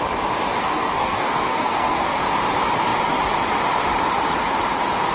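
Steady, even rush of floodwater flowing through a flooded street.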